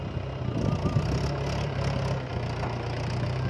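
Mahindra 475 DI tractor's four-cylinder diesel engine running steadily under load while pulling a tine cultivator through dry soil.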